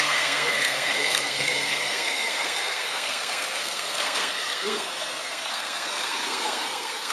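An H0 model train running along the layout's track: a steady hiss with a few faint, irregular clicks from the wheels on the rails.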